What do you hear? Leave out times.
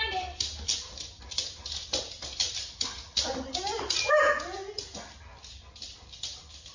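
A dog barking.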